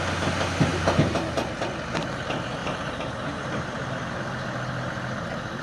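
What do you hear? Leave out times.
Eicher tipper truck's diesel engine running while its hydraulic hoist raises the body to tip out a load of soil.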